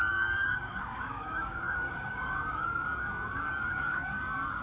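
Many police sirens wailing at once, their rising and falling pitches overlapping over a steady low rumble.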